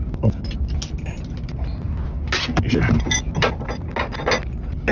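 Cordless impact driver fastening the bolt of a Sumo Springs bump-stop bracket: a series of short bursts and clicks rather than one long run.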